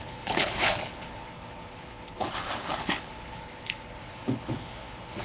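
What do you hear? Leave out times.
Plastic bubble wrap crinkling and rustling in several irregular bursts as it is pulled out of a cardboard shipping box.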